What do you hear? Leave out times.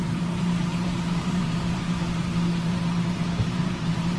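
Ground beef cooking in a pot while it is stirred with a spatula, heard as a soft, even hiss over a steady low hum.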